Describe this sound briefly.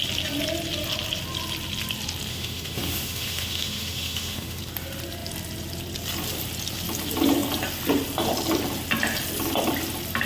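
Paneer cubes sizzling steadily as they fry in butter in a clay kadai.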